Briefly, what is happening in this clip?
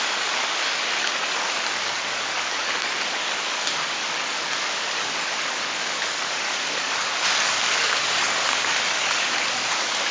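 Rain falling on rainforest foliage.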